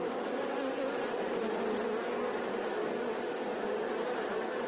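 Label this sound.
bees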